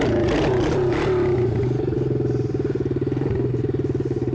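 Straight-piped pit bike's single-cylinder engine running right under the rider, loud and close. Its pitch wavers up and down for about the first second and a half as the throttle moves, then settles into an even, rapid firing beat.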